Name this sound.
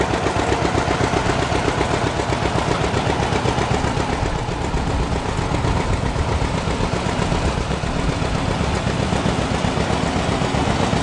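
tractor engine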